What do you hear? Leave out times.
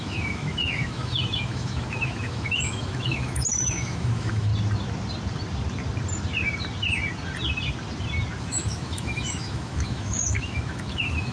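Songbirds chirping and calling throughout.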